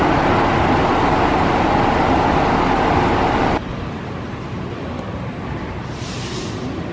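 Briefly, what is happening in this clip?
Steady, loud running noise and rumble of a moving vehicle, cut into several clips.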